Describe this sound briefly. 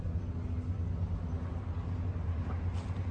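Steady low drone of a running engine, unchanging throughout.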